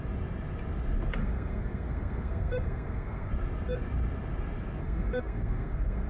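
Three short beeps from an aftermarket Android car head unit's touchscreen as it is tapped, about a second or so apart, over a low steady rumble. A single sharp click comes about a second in.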